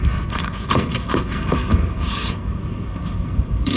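Large kitchen knife sawing through a toasted bun and thick stuffed burger patty on a board, in a few separate scraping strokes, with a sharp click near the end.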